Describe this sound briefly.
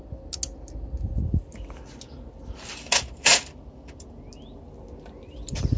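A handful of sharp metallic clicks and clinks, from small hardware and tools handled during bike work, spread over a low rumble.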